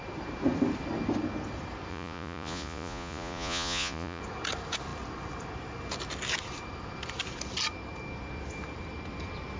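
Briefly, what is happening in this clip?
Trowel spreading and pressing wet mortar onto a cinder-block and brick wall: a series of short, irregular scraping strokes.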